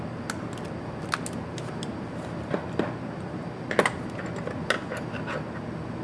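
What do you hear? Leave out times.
Irregular small clicks and taps of precision screwdrivers prying and tapping at the plastic and metal parts inside an opened laptop.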